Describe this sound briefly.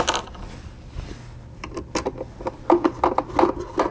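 Hand screwdriver driving plastic screws into the plastic corner pieces of a tackle crate's bottom.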